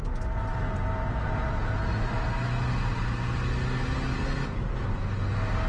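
Seat Ibiza FR's 2.0 TDI common-rail diesel engine running hard under load, heard from inside the cabin over tyre and road noise. The engine note drops about three-quarters of the way through.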